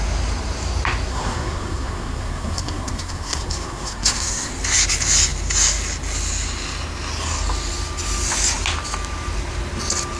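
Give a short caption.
Glossy comic-book pages being turned and pressed flat by hand, the paper rustling and rubbing in short bursts, with two sharp taps.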